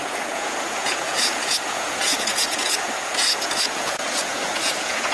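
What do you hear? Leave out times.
Machete blade scraping and shaving along a split bamboo strip in short, irregular strokes, over the steady rush of a shallow stream.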